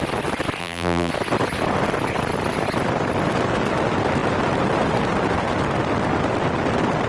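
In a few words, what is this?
airplane wind noise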